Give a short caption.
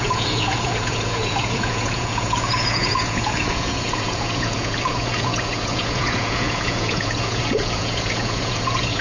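Water trickling and pouring into a garden pond, over a steady low hum. A few sharp knocks.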